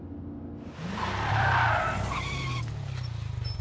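A car running with its tyres screeching, the screech swelling to its loudest about two seconds in and fading into a low engine rumble.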